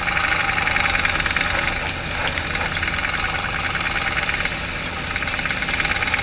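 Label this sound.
boat engine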